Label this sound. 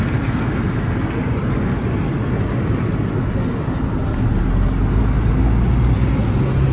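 traffic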